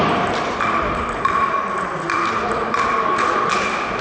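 Table tennis rally played with sandpaper bats: the ball knocking back and forth off the bats and the table, about two hits a second.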